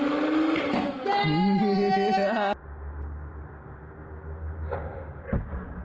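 A person's drawn-out voice for about three seconds. Then a low steady hum, a small click and, near the end, a sharp crack as a Nerf foam-ball blaster is fired at a plastic water bottle and knocks it off.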